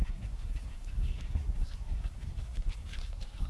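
Dachshund panting as it trots along on a leash, over a steady low rumble.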